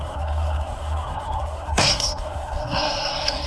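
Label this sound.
air rifle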